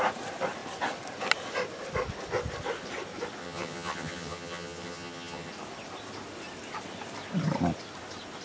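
Dogs panting in quick short breaths while they play, faint, with a brief lower, louder sound about seven seconds in.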